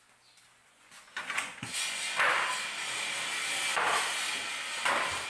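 Wooden cabinet doors being handled, with knocks and rough scraping or sliding noise that swells three times.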